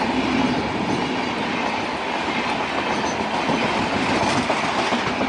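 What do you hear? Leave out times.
LHB passenger coaches of an express train passing at speed: a steady rush of wheels on rail with clickety-clack over the rail joints.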